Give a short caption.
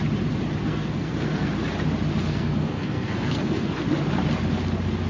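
Wind buffeting the microphone and water washing against a fishing boat's hull, over a steady low hum.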